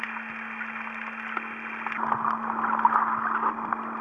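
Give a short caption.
Underwater camcorder audio: a steady electrical hum under a crackling hiss of sea noise.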